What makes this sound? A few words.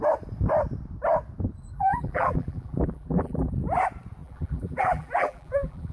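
dog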